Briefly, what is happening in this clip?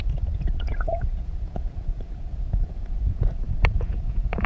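Muffled low rumble of stream current heard from underwater, with scattered sharp clicks and small knocks.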